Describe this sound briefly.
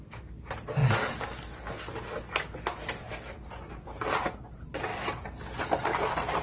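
Stiff cardstock rustling and rubbing in short, scattered scrapes as hands bend it and press it into shape.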